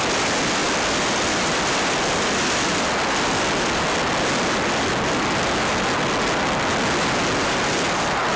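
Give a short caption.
Loud rush of airflow over the microphone in flight, with the aircraft's motor holding a steady hum.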